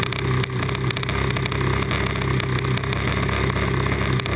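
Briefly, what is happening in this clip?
RC Cub model airplane's engine running, heard from inside the model's cabin.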